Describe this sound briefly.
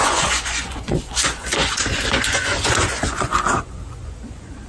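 Paper pages of a Little Golden Book picture book being turned and handled.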